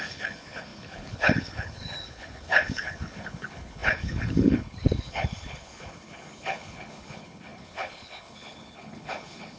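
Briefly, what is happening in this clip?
Gn15 model train running on its track loops.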